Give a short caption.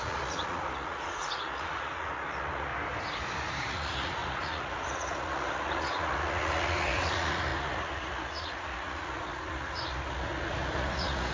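Outdoor ambience: small birds chirping in short, scattered notes over a low, swelling rumble.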